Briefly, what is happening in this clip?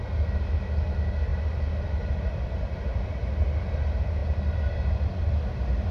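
Freight train of covered hopper cars running steadily across a railway bridge: a continuous low rumble with faint steady high tones above it, mixed with the rush of river rapids.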